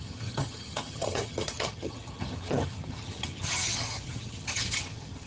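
Kitchen utensils and dishes being handled: a string of separate knocks and clinks, the loudest a sharp knock just under three seconds in, with a short hiss about a second later.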